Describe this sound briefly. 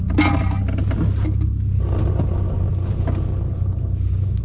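A steady low hum runs throughout, with scattered sharp clicks and knocks of gear being handled on the ice inside a fishing shelter.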